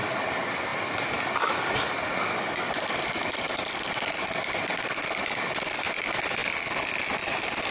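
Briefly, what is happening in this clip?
Protective film being peeled off a new iPhone 13's screen: a couple of soft clicks.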